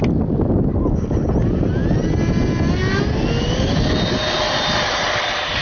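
Radio-controlled Eurofighter model jet throttling up for its takeoff run: a loud rush of air with a whine that rises in pitch from about two to four seconds in, then holds steady as the model accelerates.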